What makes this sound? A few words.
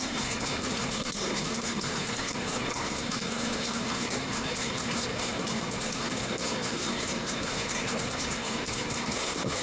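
clock parts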